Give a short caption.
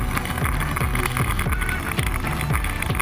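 Longboard wheels rolling over asphalt, a loud steady rumble with gritty clicks, picked up from just under the board's deck.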